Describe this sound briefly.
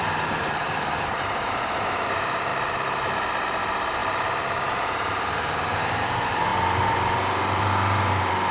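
Dacia Duster's engine running at low speed on a rough, muddy green lane.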